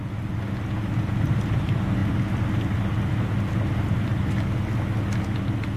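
Steady rain from a severe thunderstorm: an even hiss with scattered drop ticks, over a steady low hum.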